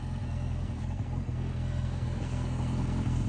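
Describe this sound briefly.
1995 Suzuki GSX-R 1100's inline-four engine idling steadily through a full Yoshimura RS-3 stainless exhaust system.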